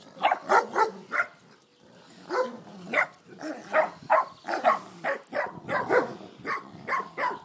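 Dogs play-fighting, with one dog giving short, high barks and yips in quick runs of about three a second: play barking.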